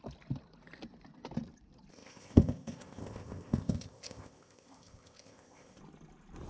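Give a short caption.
A plastic cooler box handled and tipped over to empty its water onto concrete: sloshing and splashing water with knocks and thumps of the box.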